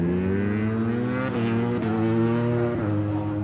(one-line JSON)
{"title": "Donington Park Circuit, Derby, United Kingdom - British Motorcycle Grand Prix 2004 ... free practice ...", "date": "2004-07-23 09:50:00", "description": "British Motorcycle Grand Prix 2004 ... free practice ... part one ... one point stereo mic to minidisk ...", "latitude": "52.83", "longitude": "-1.38", "altitude": "94", "timezone": "Europe/London"}